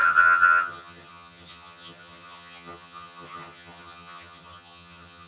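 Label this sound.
tree frog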